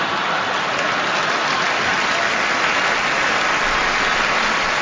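A large audience applauding: dense, steady clapping with no break.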